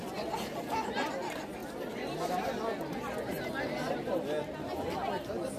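Crowd chatter: many people talking at once, a steady babble of overlapping voices.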